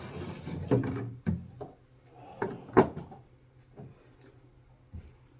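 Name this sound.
pouring water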